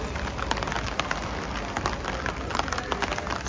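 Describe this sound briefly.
Rain pattering in dense drops, with a steady low rumble of wind on the microphone.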